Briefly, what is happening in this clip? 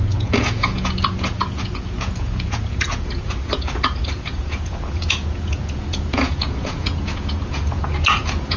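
A person chewing mouthfuls of crisp, sweet red grapes in a thick, high-protein creamy dessert.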